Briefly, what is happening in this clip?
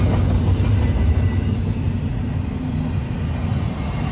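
Double-stack intermodal freight cars rolling past at speed, a steady heavy rumble of steel wheels on rail.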